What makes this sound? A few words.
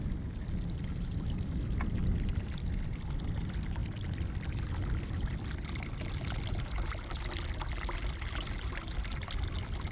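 water trough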